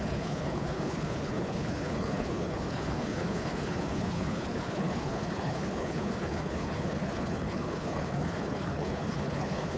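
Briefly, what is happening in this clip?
Airliner jet engines running at taxi power: a steady rumble with a low hum underneath that holds level throughout.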